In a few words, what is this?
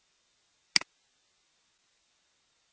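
computer mouse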